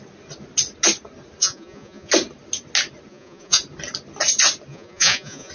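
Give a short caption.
Snails being sucked out of their shells at the mouth: a dozen or so sharp sucking pops and lip smacks at irregular intervals, with a couple of short hissing slurps.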